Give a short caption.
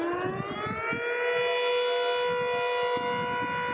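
Refinery air raid siren sounding its test.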